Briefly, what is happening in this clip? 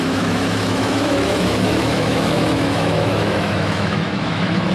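Engines of a field of hobby-class race trucks (small pickups) running around an oval track in a steady loud drone, rising and falling a little as the pack passes.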